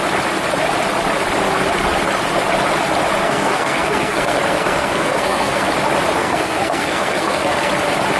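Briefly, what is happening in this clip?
Small rocky stream running down between boulders: a steady trickling flow of water.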